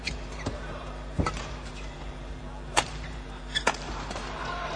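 Badminton rackets striking the shuttlecock in a rally: several sharp, crisp hits about a second or so apart over a steady arena hum.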